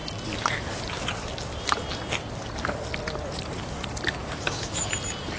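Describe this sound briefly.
A lamb bleating.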